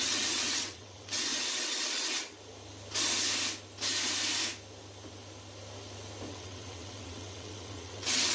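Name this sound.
vapour blaster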